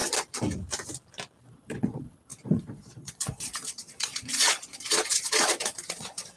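Foil wrapper of a trading card pack crinkling as it is torn open and the cards are slid out, in short irregular bursts with brief pauses between them.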